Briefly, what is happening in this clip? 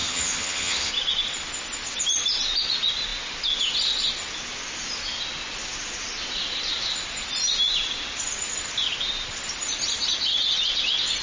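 Small birds chirping and twittering in quick, high, scattered calls over a faint steady hiss.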